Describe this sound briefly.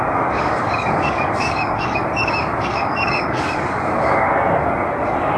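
A bird calling.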